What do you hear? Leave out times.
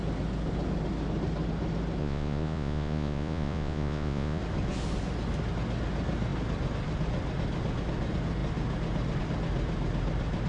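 Tractor engine running steadily, driving a grain auger that carries dry distillers grain from a hopper trailer into a bin, with a low, even hum.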